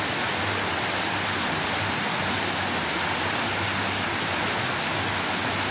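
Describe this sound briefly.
Shallow river water rushing over rock ledges in a small cascade: a steady, full hiss of falling and running water.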